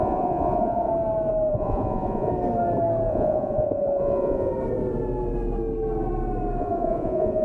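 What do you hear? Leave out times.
GEC Alsthom GTO inverter drive of a Seoul Metro 8000-series train whining over the rumble of running gear.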